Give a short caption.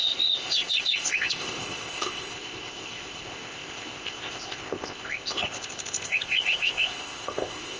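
Songbirds chirping and trilling in short bursts of quick repeated high notes, over a steady rush of running water from a small waterfall.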